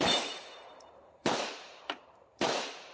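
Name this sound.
pistol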